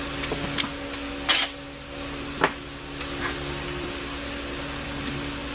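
Shop fan running with a steady hum. A few light clicks and knocks of things being handled sound over it, with one short rustle about one and a half seconds in.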